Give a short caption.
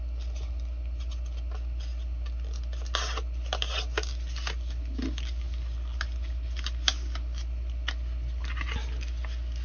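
A sheet of blue copy paper being folded and creased by hand: scattered crinkles and rustles with sharp little clicks as the folds are pressed flat, over a steady low hum.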